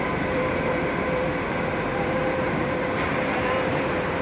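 Automatic banjo-axle straightening press running: steady machine noise with a constant hum.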